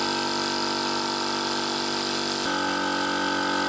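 Parkside PKO 270 A2 oil-free air compressor running, a loud steady drone of motor and pump, 98 dB up close. Its tone shifts slightly about two and a half seconds in.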